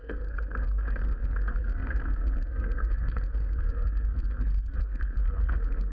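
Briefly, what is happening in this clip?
Steady, loud wind rumble on an action camera's microphone as a mountain bike climbs a gravel track.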